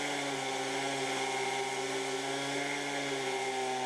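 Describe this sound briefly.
A two-stroke gas cut-off saw fitted with an abrasive cutoff wheel, cutting through a steel truck leaf spring.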